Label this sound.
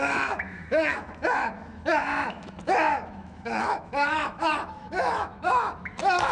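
man's voice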